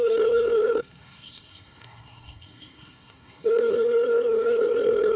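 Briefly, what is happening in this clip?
Telephone ringback tone.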